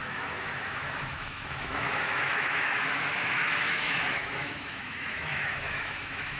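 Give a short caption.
SEBO Felix upright vacuum cleaner running on full suction.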